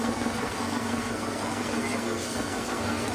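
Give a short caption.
Vertical milling machine running with a large cutter machining an aluminium billet under hand feed, a steady cutting and motor sound with a rattly edge.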